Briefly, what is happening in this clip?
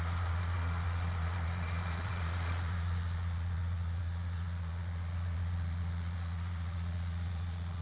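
Ford tractor's engine running steadily as it pulls a John Deere 410 round baler through the hay: a low, even drone.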